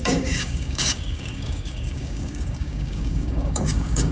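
A spoon stirring and scraping a pan of buttery cheese sauce as it cooks, with a few clinks of the spoon against the pan near the start and again near the end, over a faint sizzle.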